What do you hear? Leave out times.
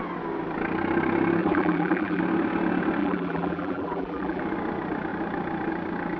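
Rome plow bulldozers (heavy crawler tractors fitted with tree-cutting blades) running, a steady heavy engine note while tearing down rubber trees.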